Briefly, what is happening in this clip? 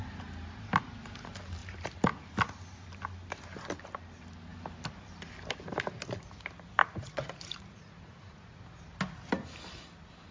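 Raw chicken feet being tossed by hand in wet batter in a plastic bowl: soft squelching with many irregular sharp clicks and knocks as the feet hit each other and the bowl.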